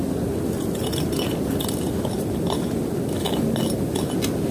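Snow crunching in short, irregular crackles as boots step through deep snow, over a steady low hiss of wind.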